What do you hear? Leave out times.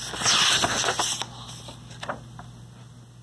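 A paperback picture-book page being turned: paper rustling and crackling with a few sharp clicks.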